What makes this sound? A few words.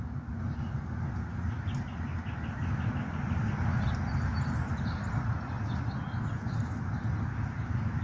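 songbird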